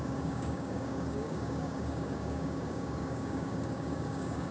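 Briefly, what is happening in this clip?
Indistinct voices over a steady, loud background hum.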